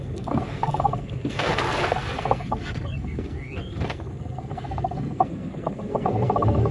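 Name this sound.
cast net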